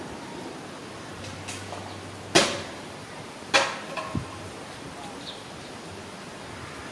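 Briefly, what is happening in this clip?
Three sudden sharp cracks or bangs over a faint background hiss.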